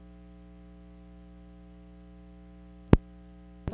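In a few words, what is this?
mains hum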